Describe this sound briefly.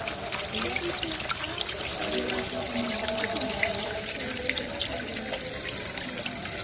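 Small home-made fountain in a miniature pond: a thin water jet splashing and water trickling steadily.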